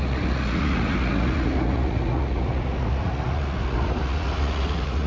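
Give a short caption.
Street traffic with a city bus passing close by, its engine and tyres mixed with wind rumbling on the microphone.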